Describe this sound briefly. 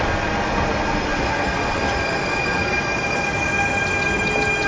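PKP Intercity electric multiple unit running past and drawing away: a steady rumble of wheels on rail under several steady electric whine tones.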